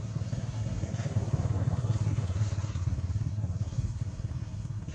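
An engine running with a low, fast pulsing rumble, growing louder toward the middle and fading again, like a motor vehicle passing.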